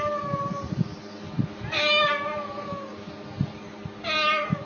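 A white cockatoo mimicking a cat's meow. One meow is tailing off as the sound begins, then two more come about two seconds apart, each sliding down in pitch.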